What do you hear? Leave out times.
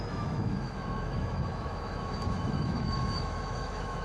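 Freight train rolling: a steady low rumble with thin, high-pitched squealing tones from the wheels held throughout.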